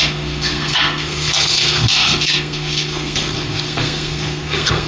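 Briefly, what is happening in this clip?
Ferrets scuffling inside a washing machine's metal drum.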